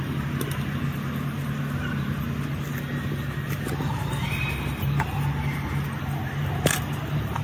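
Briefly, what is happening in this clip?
Steady low hum of an idling engine.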